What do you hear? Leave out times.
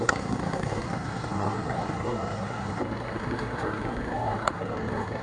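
Steady drone of a farm tractor engine, with faint voices over it.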